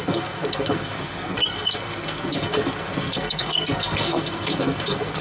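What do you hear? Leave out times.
Kiddie amusement ride running, heard from inside the ride car: a low motor hum under irregular rattles and clacks from the car, with a few short high chirps.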